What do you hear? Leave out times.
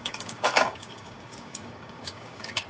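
Makeup containers and tools being handled.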